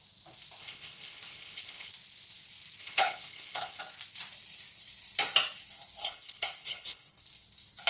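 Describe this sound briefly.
Mixed-vegetable dosa frying on a hot pan, a steady sizzle as butter melts on it, with a few sharp clicks of a utensil against the pan.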